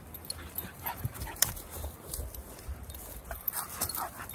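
A young dog running about on grass with a toy in its mouth: its breathing and movement, with scattered short clicks and rustles.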